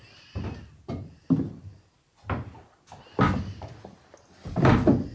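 Footsteps and knocks on the wooden companionway steps and cabin floor of a sailboat as someone climbs down inside: a string of irregular thumps, strongest near the end.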